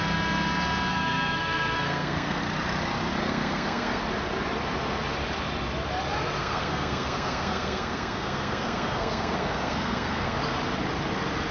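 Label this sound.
train horn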